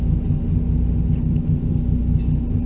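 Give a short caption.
A boat's engine running steadily.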